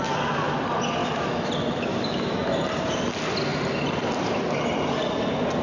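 Badminton doubles rally in a busy multi-court hall: sharp racket hits on the shuttlecock and short shoe squeaks on the court floor, over a steady din of other games and voices.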